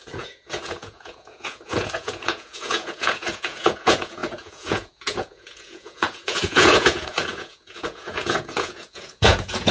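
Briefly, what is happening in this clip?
Plastic toy packaging crinkling and rustling as it is handled.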